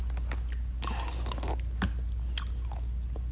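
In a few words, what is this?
clicks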